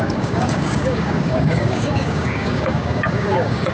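Busy fish market background: indistinct voices over a steady background noise, with a few sharp knocks and clicks in the last second and a half.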